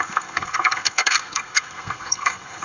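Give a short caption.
A tap being turned by hand with an adjustable spanner to cut a thread in a drilled hole: a quiet, irregular string of small metallic clicks and scrapes.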